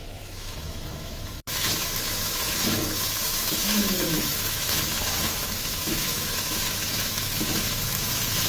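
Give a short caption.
Potato cubes and fenugreek leaves sizzling in a frying pan on high heat while a spatula stirs and scrapes them.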